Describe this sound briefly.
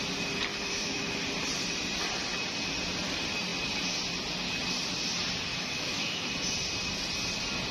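Steady din of woodworking factory machinery, with CNC mortising machines and dust extraction running together: an even airy hiss over a steady high whine and a low hum, with a few faint knocks.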